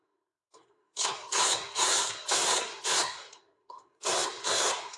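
Cordless power tool run in short bursts, about eight spurts in two groups with a pause in the middle, driving in the clutch pressure-plate bolts on a flywheel until they are snug.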